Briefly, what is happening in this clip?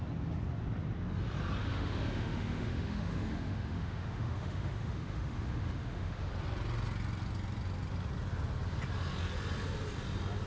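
Busy street traffic: motor scooters running and passing close by, a steady rumble, with people talking in the background.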